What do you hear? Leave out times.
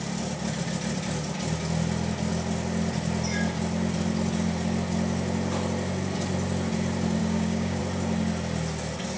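Austin-Healey Sprite 1098 cc A-series four-cylinder engine with an SU carburettor, in a 1959 Morris Minor, running just after a cold start after sitting for over a week. It idles high and a little unevenly.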